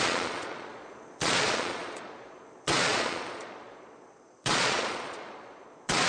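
Five shots from a Colt Single Action Army revolver, fired one at a time about a second and a half apart, each sharp report fading away in a long echo.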